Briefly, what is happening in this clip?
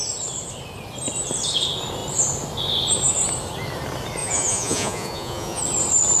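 Many birds chirping and calling: short whistled notes that rise and fall, scattered throughout over a soft steady background hiss.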